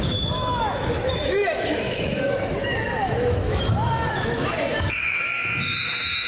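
Basketball dribbling and sneakers squeaking on a hardwood gym court. About five seconds in, a steady scoreboard buzzer sounds for roughly two seconds.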